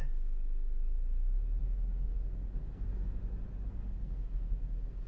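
Camper van driving on a main road: a steady low rumble of engine and tyre noise.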